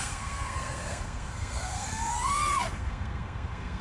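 FPV quadcopter's motors and 5.1-inch DAL Fold F5 folding props whining as it flies close by. The pitch rises over about a second as the throttle is punched, then drops sharply near three seconds in. The folding props sound like ordinary props, with no flutter.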